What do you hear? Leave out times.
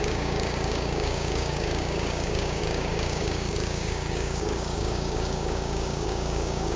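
Honda 5-horsepower pressure washer engine running under load, surging in speed with its pitch shifting now and then, over the hiss of the spray wand hitting concrete. The surging marks a running fault that a little choke clears up, the sign of a lean-running carburettor.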